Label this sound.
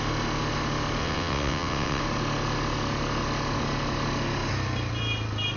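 ATV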